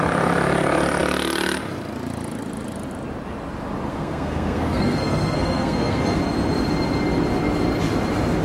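Yu-Tram low-floor electric tram at a platform: a steady humming tone stops suddenly about one and a half seconds in. After a quieter spell, the tram starts moving with a steady high electric whine over a low hum.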